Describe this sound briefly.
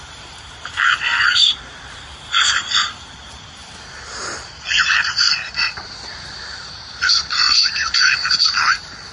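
Footsteps crunching through grass and dead leaves, in uneven short runs of steps, over a faint steady high-pitched tone.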